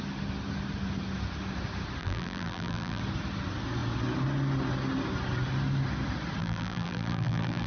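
Supercar engines running at low revs as an Audi R8 crawls past close by in a slow queue. A second engine note joins about four seconds in.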